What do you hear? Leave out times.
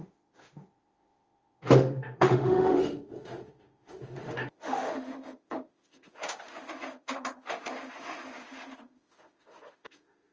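A rusty steel bar being handled and set into a metal-cutting band saw's vise.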